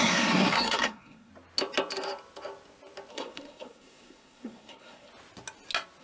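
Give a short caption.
A metal-cutting band saw cutting stock.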